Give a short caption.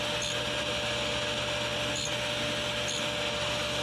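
Toolpost grinder's electric motor and cup wheel running with a steady whine and hiss while grinding a lathe tool bit.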